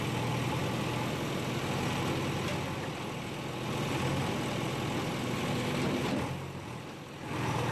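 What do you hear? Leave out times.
JCB backhoe loader diesel engines idling steadily.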